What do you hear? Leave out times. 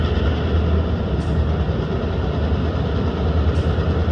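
Diesel locomotive running steadily, a low drone.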